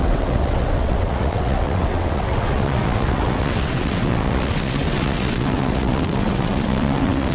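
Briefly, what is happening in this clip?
Loud, steady rush of airflow over a wingsuit flyer's head-mounted camera microphone during high-speed flight, with a faint tone wavering up and down now and then beneath the rush.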